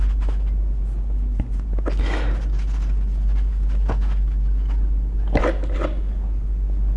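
A cloth rag rubbing along a ceiling fan blade to wipe off dust: two soft wiping strokes, with a few light clicks and knocks as the blade is handled.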